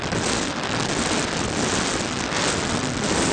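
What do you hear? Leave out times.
Radio-controlled PT-17 Stearman model biplane in flight: its motor and propeller run steadily, with wind rushing over the onboard camera.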